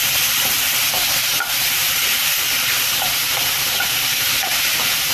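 Sliced bell peppers, carrots and mushrooms sizzling in a hot pan as they are stir-fried, a steady hiss broken by light knocks of the utensil every half second or so.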